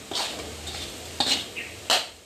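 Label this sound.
spatula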